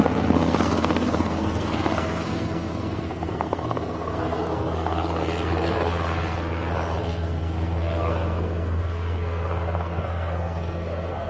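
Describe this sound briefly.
Robinson R22 helicopter flying past overhead.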